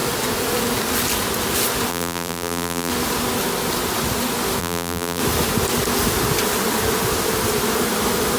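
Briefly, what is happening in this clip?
A swarm of honeybees buzzing in a steady, low hum. A few light clicks or knocks sound over it.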